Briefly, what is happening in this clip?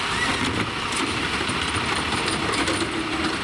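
Peterbilt McNeilus ZR automated side-loader garbage truck at work: the diesel engine runs under repeated clanks and knocks, with a rising and falling whine at times.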